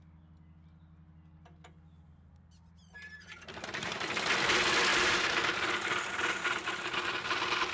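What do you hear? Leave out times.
Horse-drawn Arvika Viking sickle-bar mower cutting grass.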